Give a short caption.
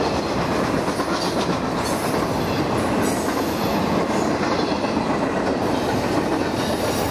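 Double-stack container train rolling past, a steady rumble of steel wheels on the rails with a clickety-clack of the cars.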